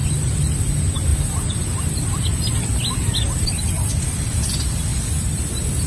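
A few short, faint bird chirps about one and a half to three and a half seconds in, over a steady low rumble and a thin, steady high-pitched whine.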